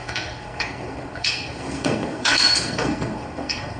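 Light, irregular metallic clicks and clacks from a steel home-care bed frame being handled, about seven or eight over a few seconds; the loudest comes about halfway through with a brief ring.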